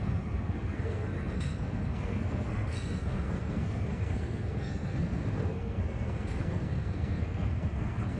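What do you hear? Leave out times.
Freight cars of a trash train rolling past: a loud, steady rumble of steel wheels on rail that does not let up, with a few faint clicks along the way.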